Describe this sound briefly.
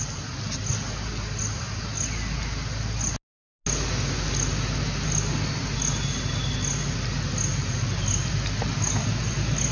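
Outdoor ambience.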